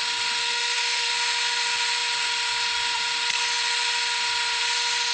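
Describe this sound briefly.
Bench grinder running steadily while a tungsten carbide rod is ground against its wheel to form a fly cutter's angled point: a loud, even hiss over a steady hum.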